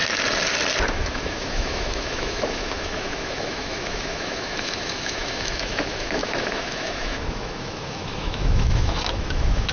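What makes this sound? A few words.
sizzling food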